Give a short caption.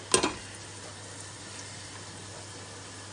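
Thick mutton curry gravy simmering in a stainless steel pot, with a wooden spatula stirring and knocking against the pot.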